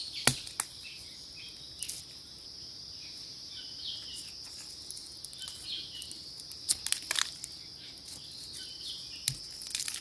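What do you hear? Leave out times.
Steady high-pitched insect chorus, with scattered sharp crackles and snaps as ear-shaped fungus is torn from tree bark and dry leaf litter is handled.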